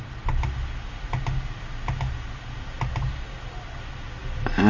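A computer mouse clicking a handful of times, roughly a second apart, while dialog sliders are adjusted on screen. Near the end a voice holds a low, steady hum for about a second.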